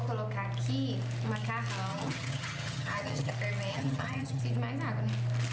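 A woman's voice talking indistinctly in short phrases over a loud, steady low hum.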